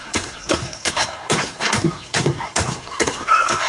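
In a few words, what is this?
hoe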